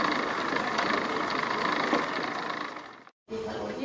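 A hand-turned wooden thread-winding wheel runs with a steady whirr as it winds thread from a large spool onto a small bobbin. The sound fades out about three seconds in, and after a brief silence a voice begins near the end.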